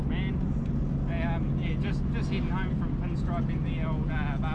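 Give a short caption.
Cabin noise inside a moving Morris Minor: the car's four-cylinder engine and road noise run steadily with a constant low hum.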